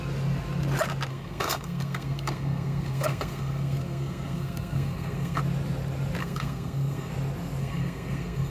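Hot Wheels blister packs clacking against each other and the metal display pegs as they are flicked through: a handful of sharp plastic clicks, the loudest about a second in, over a steady low hum.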